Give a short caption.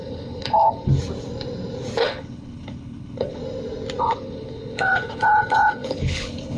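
DTMF tones keyed on an Alinco ham handheld radio's keypad, entering a command to an AllStar node to turn parrot mode off. The short dual-tone beeps come in clusters.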